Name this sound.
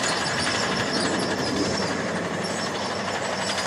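crawler tractor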